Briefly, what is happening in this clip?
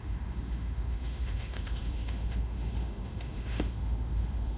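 Insects chirring steadily in the pondside reeds, over a low rumble.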